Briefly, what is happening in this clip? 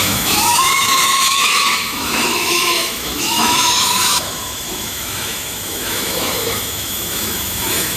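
Pigs in a pen grunting and squealing over a steady hiss.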